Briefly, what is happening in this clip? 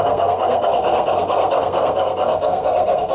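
Soundtraxx Tsunami sound decoder in a Bachmann G-scale Climax geared steam locomotive model, playing the steam exhaust chuff through the model's small speaker as it runs, a rapid, even beat.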